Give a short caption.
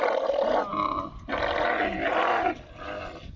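Dromedary camel bellowing loudly in several long, gurgling calls with short breaks between them, as it resists being hauled up into a truck.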